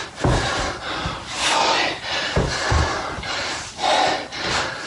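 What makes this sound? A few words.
breathing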